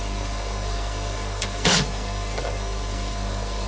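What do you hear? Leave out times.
Bronze cap of a boat's seawater strainer being unscrewed by hand.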